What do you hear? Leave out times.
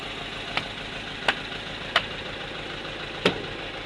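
Tractor engine driving a sawmill, running steadily at idle.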